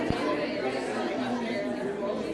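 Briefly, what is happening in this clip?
Many people chatting at once in a large hall: overlapping, indistinct conversation.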